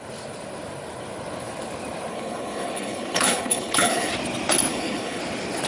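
BMX bike rolling over concrete with a steady noise that slowly builds, then three sharp knocks of the bike hitting the pavement as the rider hops it, a little after halfway and twice more within the next second and a half.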